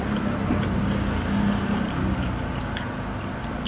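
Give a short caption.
Close-miked eating sounds: a person chewing mouthfuls of rice and ground pork eaten by hand, with many short, sharp wet mouth clicks and smacks.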